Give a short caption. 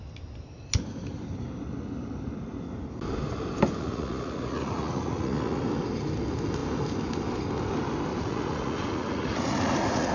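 Handheld butane gas torch burning with a steady hissing flame as it sears the skin of a sawara (Japanese Spanish mackerel) fillet in a wire grill basket.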